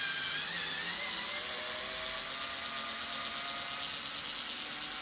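Makita 3.6 V pencil screwdriver's motor whining steadily under load as it drives a screw into a block of wood.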